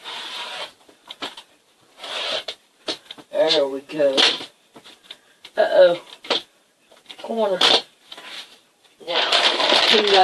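Two short swishes of a rotary cutter slicing through polyester fiber fill batting on a cutting mat, followed by several short, indistinct murmurs of a woman's voice.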